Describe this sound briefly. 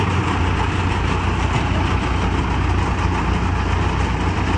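Powertrac tractor's diesel engine running steadily under load while it drives a tractor-mounted mini combine harvester cutting and threshing wheat, the engine hum and the machine's threshing drum and cutter bar making one constant loud drone.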